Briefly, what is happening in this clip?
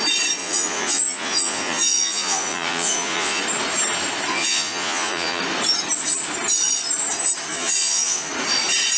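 Loaded freight train rolling past, its steel wheels squealing shrilly and clattering over the rails.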